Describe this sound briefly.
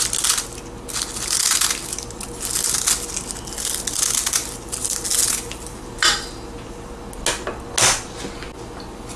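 Kitchen scissors snipping sheets of dried laver (gim) over a stainless steel bowl.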